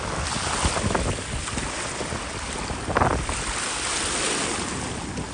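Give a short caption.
Wind buffeting the microphone over small waves lapping in a shallow sea lagoon.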